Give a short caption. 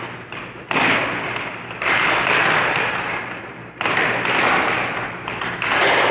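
Air hockey puck struck by mallets and banking off the table rails: several sharp cracks, each trailing off in a fading rattle, over a steady low hum.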